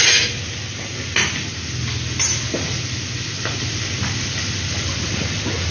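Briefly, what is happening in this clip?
Food frying and sizzling in a metal kadai on a gas burner while a metal spatula stirs it, with frequent sharp taps and scrapes of the spatula against the pan.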